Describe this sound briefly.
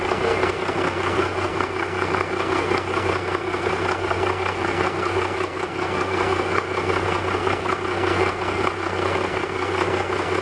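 Boat's inboard engine running steadily, heard up close in the engine room.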